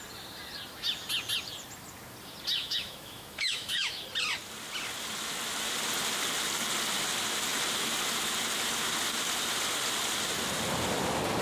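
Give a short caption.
Outdoor suburban ambience.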